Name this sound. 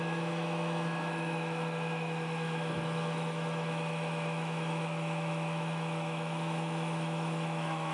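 router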